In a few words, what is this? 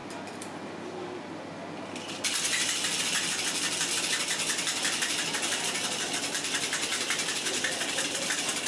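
cocktail shaker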